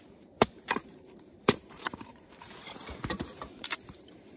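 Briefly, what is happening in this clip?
Hatchet splitting dry wooden boards into kindling.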